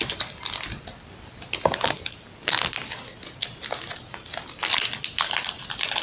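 Crinkling and rustling of a foil trading-card booster pack wrapper being handled, in a string of short crackles that are loudest about two and a half seconds in and again about four and a half seconds in.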